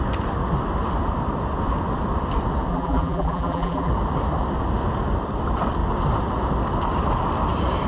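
Steady rush of river water flowing over a gravel bar, with a few faint clicks of stones underfoot.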